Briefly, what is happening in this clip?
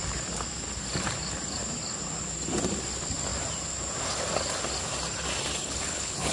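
Steady high-pitched insect call, a continuous cricket-like trill, with faint scattered rustles and knocks over it.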